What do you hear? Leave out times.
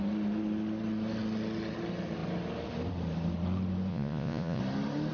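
Three supercars accelerating away in turn, their engine pitch falling and climbing: a Lamborghini Aventador's V12.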